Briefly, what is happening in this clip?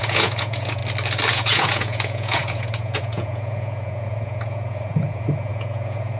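Foil trading-card pack wrapper crinkling and tearing as it is opened.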